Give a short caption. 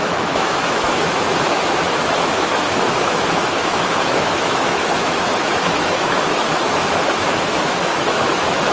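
Running water rushing steadily and evenly, with no pauses or changes.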